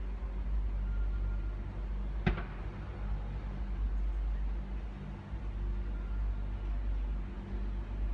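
One sharp firework bang about two seconds in, over a steady low rumble.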